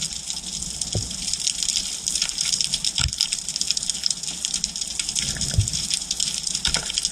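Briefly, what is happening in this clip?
Underwater ambience picked up through a camera housing.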